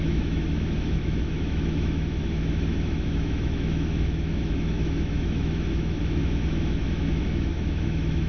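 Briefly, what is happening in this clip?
Single-engine propeller light aircraft's engine and propeller running steadily in flight, heard from inside the cabin as a loud, constant low drone with several steady tones.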